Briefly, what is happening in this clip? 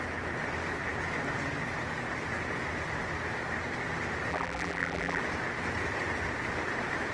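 Steady hiss of rain falling, with a faint steady high-pitched tone running through it.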